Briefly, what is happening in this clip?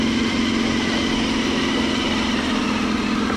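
Electric motor and drivetrain of a radio-controlled scale crawler truck whining steadily as it drives.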